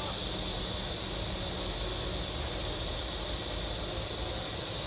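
Steady city ambience: a low, even rumble of distant traffic under a constant high hiss, with no distinct events.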